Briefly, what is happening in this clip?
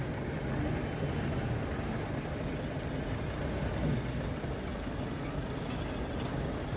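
Diesel dump truck engines running at low speed as a loaded truck crawls close past, with a steady, even engine sound throughout.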